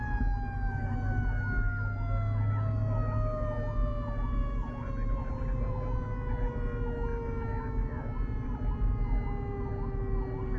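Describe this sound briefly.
Fire engine siren heard from inside the cab. It winds up to a high wail, holds, and coasts slowly down.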